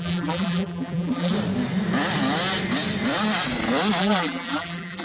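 85cc two-stroke motocross bike revving hard over sand whoops and a jump, its engine note swooping up and down several times as the throttle is worked, loudest about four seconds in as it passes close. A steadier engine drone runs underneath.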